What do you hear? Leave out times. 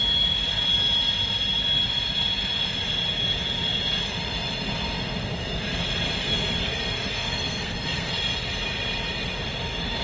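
Freight train passing over a wooden trestle behind two EMD GP38-2 diesel locomotives with two-stroke V16 engines: a steady low diesel rumble under the rolling cars, with a steady high-pitched wheel squeal.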